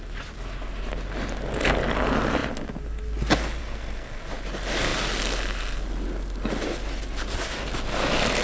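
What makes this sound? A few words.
sponge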